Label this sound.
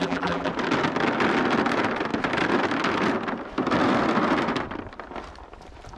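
pouring feed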